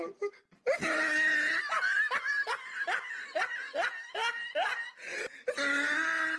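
Laughter: a wavering laugh, a brief pause about half a second in, then a long run of quick repeated laughs, about two to three a second.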